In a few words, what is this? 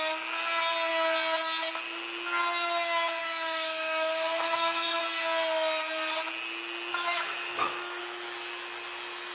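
rotary tool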